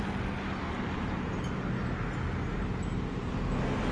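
Road traffic passing close by: a small truck's engine hum and tyre noise on the road, a steady rush that swells slightly near the end as more traffic comes past.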